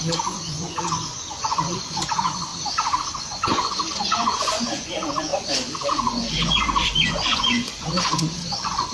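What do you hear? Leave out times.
Birds calling in short, repeated phrases over a steady high buzz of insects.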